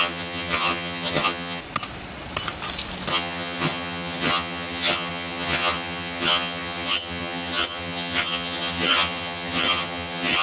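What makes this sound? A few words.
digging tool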